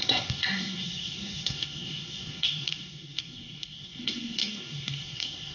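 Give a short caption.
Wooden spatula stirring and scraping lentils and seeds frying in oil in a nonstick kadai, over a steady sizzle.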